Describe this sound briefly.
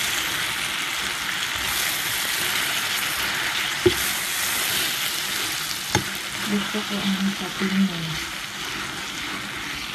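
Vegetables and sardines stir-frying in a large wok: steady sizzling, with a metal spatula scraping and clinking against the pan now and then.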